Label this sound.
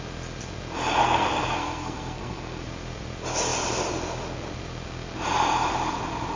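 breathing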